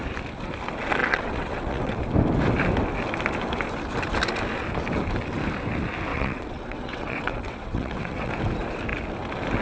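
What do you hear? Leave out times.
2014 Giant Trance 3 27.5 mountain bike riding fast down a dirt singletrack: continuous tyre noise on the packed dirt and loose gravel, with frequent rattles and knocks from the bike over bumps and roots.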